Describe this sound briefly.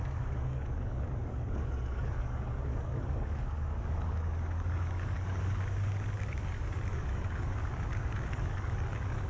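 Yamaha FJR1300's inline-four engine running steadily with the motorcycle under way, a low drone whose pitch shifts slightly now and then, mixed with wind rush on the action camera's microphone.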